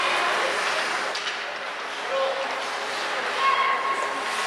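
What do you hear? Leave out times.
Ice hockey game in an echoing arena: scattered sharp knocks and slams from sticks and the puck striking the boards, over spectators' voices.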